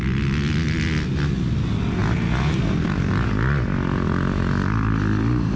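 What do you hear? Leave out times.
A pack of motocross dirt bikes racing, several engines revving at once, their pitch rising and falling and overlapping as the riders work the throttle through the corners.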